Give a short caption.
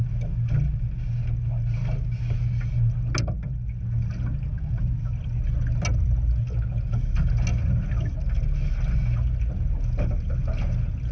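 Steady low rumble from the boat, with scattered sharp clicks and knocks and small splashes as a walleye is landed at the side of an aluminum boat.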